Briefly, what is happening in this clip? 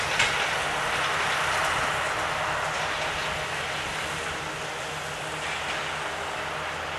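Diesel-hauled passenger train rolling past and away on the track: a steady rumble of wheels and engine.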